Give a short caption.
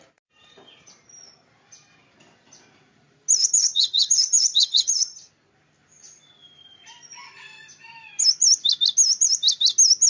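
Cinereous tit (gelatik batu) singing.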